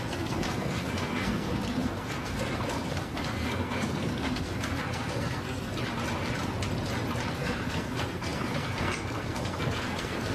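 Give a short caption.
Belt-driven metal shaper running, its ram stroking back and forth as the tool cuts metal, with steady mechanical clatter and clicking from the machine and its flat-belt line-shaft drive.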